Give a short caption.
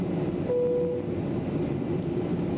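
Steady in-flight cabin noise of a Boeing 737-8200 heard from a window seat: the rush of airflow and the hum of its CFM LEAP-1B engines.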